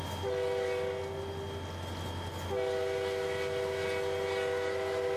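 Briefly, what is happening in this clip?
EMD SD40-2 locomotive horn heard from the cab.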